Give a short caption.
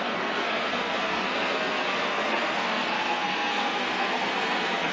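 An electric subway train pulling into an underground station: steady loud wheel-and-rail rumble, with a motor whine that slowly falls in pitch as the train slows.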